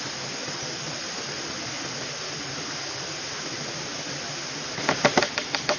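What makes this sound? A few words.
tapping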